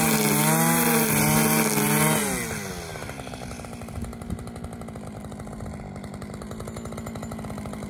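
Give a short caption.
Husqvarna 545RX two-stroke brush cutter at full throttle, its trimmer line cutting grass, the engine note wavering slightly under load.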